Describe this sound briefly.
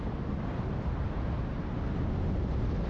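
Surf washing and breaking against the jetty rocks, with wind buffeting the microphone in a steady low rumble.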